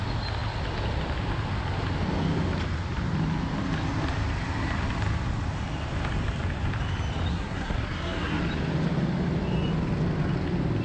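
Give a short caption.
A vehicle's engine running steadily, with road noise and the surrounding traffic of a drive through city streets.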